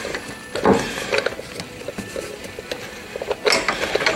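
Light clicks and two sharp knocks of metal on metal as a mechanical fuel pump is handled and worked onto its mounting studs on the engine block, the louder knocks about a second in and near the end.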